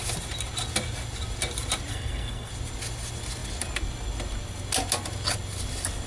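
Scattered small metallic clicks and clinks from hand tools and parts being worked on a Ford Cruise-O-Matic automatic transmission during teardown, at the pressure regulator. Two sharper clinks come close together about four and a half seconds in.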